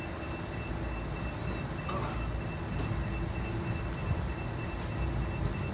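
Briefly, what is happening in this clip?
Gas-engine pump of an airless paint sprayer running steadily, a low drone with a thin steady high whine above it. Light rustles of cardboard sheets being shifted on the ground come now and then.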